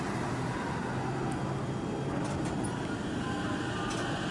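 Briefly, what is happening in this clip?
Electric commuter train departing: it pulls out and accelerates past with a whine that rises in pitch, over the rumble and clatter of its wheels on the rails.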